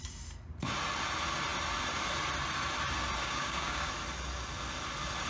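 Handheld gas torch being lit: a faint hiss of gas, a sharp click as it ignites about half a second in, then the steady roar of the burning flame.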